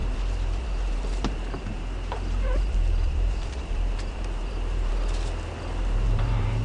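Outdoor ambience: a steady high insect drone over a low rumble, with a few faint scattered clicks.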